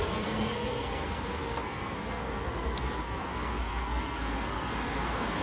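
Steady road traffic noise with a deep rumble and hiss, cutting off suddenly near the end.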